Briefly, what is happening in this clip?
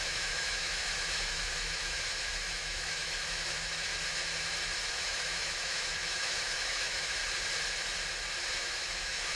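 Porsche 911 (996) flat-six engine pulling hard.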